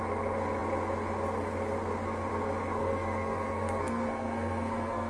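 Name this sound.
aircraft engine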